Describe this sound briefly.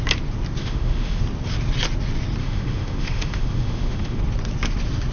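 A sheet of paper being handled, folded and curled by hand, giving a few scattered soft crackles and rustles over a steady low hum.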